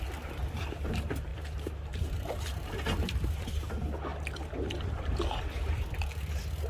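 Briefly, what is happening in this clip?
Small fishing boat's engine idling with a steady low hum, with water lapping against the hull and scattered light knocks and clicks.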